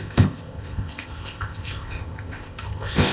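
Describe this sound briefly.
Forks and spoons clinking and scraping against ceramic plates and bowls as people eat, in scattered short clicks.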